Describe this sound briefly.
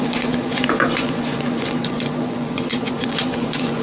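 Small precision screwdriver turning the tiny retaining screw of a circuit-board module, with fingers handling the board: a scatter of irregular light clicks and metallic taps over a faint steady hum.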